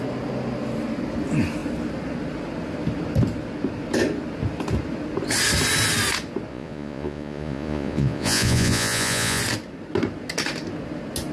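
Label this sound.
power drill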